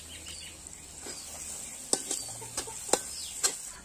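Metal spatula stirring and scraping thick onion-tomato masala frying in oil in a kadai, with a low sizzle and about three sharp clinks of the spatula on the pan in the second half. Birds chirp briefly near the start.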